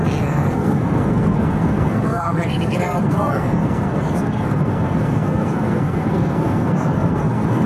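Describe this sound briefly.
Steady, loud road and engine noise inside a car's cabin at highway speed, heavy in the low end.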